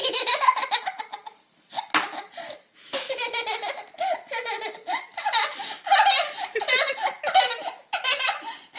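A young girl laughing hard in repeated fits of giggles, with short breaks between bursts.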